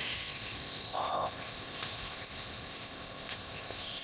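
Steady high-pitched chirring of an insect chorus, with a short faint sound about a second in and a few faint clicks.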